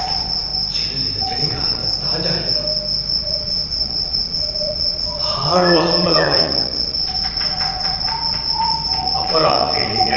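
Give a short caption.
Steady, high-pitched cricket chirring that runs without a break, with several short, louder passages of some other sound scattered through it and faint held tones lower down.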